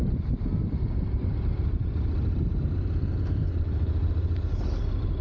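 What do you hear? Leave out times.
Honda NC750X DCT's parallel-twin engine running steadily while the motorcycle rides at town speed, with a low rumble of wind and road noise under it.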